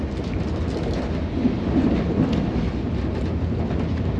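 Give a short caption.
Running noise of an Indian Railways sleeper train heard from inside the carriage: a steady low rumble with faint clicks here and there.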